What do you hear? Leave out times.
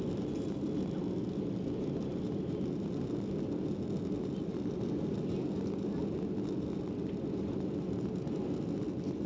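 Boeing 737-400 cabin noise during the climb after takeoff: a steady, deep drone of the CFM56 turbofan engines and rushing airflow.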